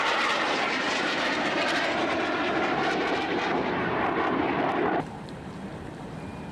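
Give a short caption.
Military jet aircraft flying low overhead: a loud jet roar that swirls and sweeps in pitch as it passes.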